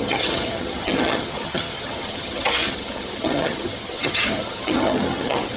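Kitchen knife chopping celery into strips on a cutting board: short knocks of the blade hitting the board, about ten of them at an uneven pace.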